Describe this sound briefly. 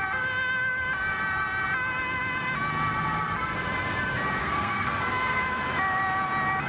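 Two-tone sirens of German emergency vehicles (fire brigade and police), several at once, their alternating high-low notes overlapping at different pitches over traffic noise.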